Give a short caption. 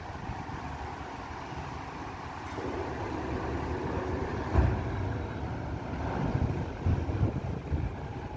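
Diesel buses running as they drive off a ferry over its steel ramp.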